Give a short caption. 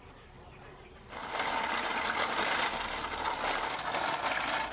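River snails being scrubbed by hand in salted water in an aluminium basin: shells clattering against each other and the metal, with water churning.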